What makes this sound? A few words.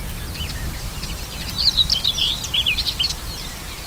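songbird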